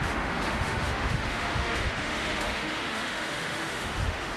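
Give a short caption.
Wind buffeting an outdoor microphone: an uneven low rumble over a steady broad hiss of background noise.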